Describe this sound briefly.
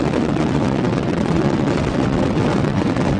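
Aerial firework shells bursting in a rapid, unbroken barrage, the reports running together into a steady, loud rumble with crackle.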